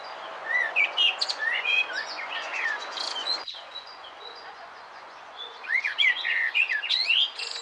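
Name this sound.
bird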